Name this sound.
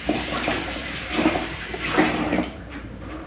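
water tap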